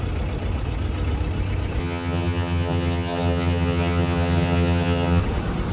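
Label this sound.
vehicle engine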